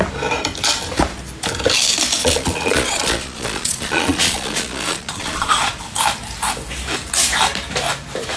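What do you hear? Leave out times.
A soft silicone mould being worked and peeled off a bear-shaped dessert, with the dessert and mould handled against a bamboo cutting board: irregular taps, knocks and rubbing.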